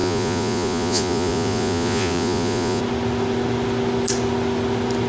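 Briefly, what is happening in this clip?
A steady hum with two even tones runs underneath. Over it come a few light clicks of small steel parts of a diesel injection pump being handled and fitted.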